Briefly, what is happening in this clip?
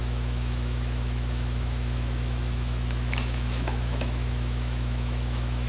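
Steady low electrical hum with faint hiss.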